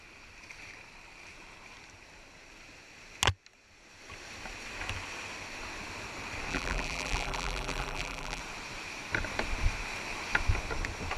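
Whitewater rushing around a kayak running a creek rapid, growing much louder about four seconds in as the boat drops into the white water, with low thumps of water slapping. A single sharp knock comes just before the rise.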